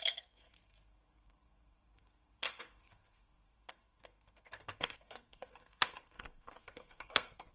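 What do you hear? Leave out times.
Small metal clicks, taps and scrapes as the sheet-metal tender of a Bing toy steam locomotive is handled and fitted together with tweezers, irregularly spaced.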